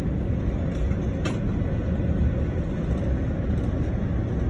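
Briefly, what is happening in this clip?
Steady cabin noise inside a Boeing 777 airliner on final approach.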